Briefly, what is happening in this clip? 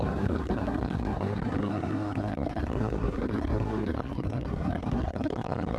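Sinnis Terrain 125's single-cylinder engine running through a full stainless Torro exhaust as the motorcycle is ridden.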